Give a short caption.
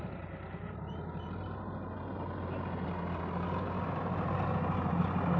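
Diesel tractor engine running steadily as the tractor tows a soil-loaded trailer, growing louder as it drives closer.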